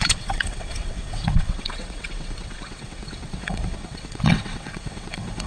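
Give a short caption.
Handling noise from a waterproof action camera at the water's edge: irregular sharp knocks and bumps on the housing.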